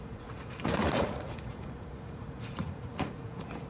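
Plastic air dam being pulled off the bottom of a Chevrolet Silverado's front bumper by hand: a quick cluster of sharp plastic knocks and clacks about a second in as it works loose, and one lighter knock a little after three seconds.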